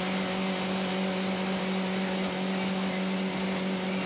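Jet boat underway: its engine drones at one steady pitch over the rush of water and wind.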